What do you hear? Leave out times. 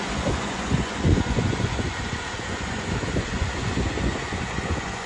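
2016 Jeep Wrangler's 3.6-litre Pentastar V6 idling steadily, heard from above the open engine bay, sounding just the way it should.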